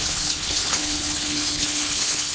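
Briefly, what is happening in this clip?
Sliced onion sizzling loudly in hot oil in a metal wok, with a spatula clicking and scraping against the pan as it is stirred.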